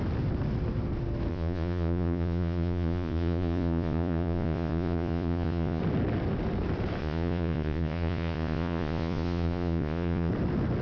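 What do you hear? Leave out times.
Suzuki GSX-R sport bike engine running at speed, its pitch rising and falling with the throttle, under heavy wind and road rush.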